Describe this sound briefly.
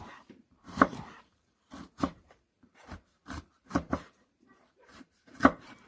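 Kitchen knife chopping a green bell pepper on a wooden cutting board.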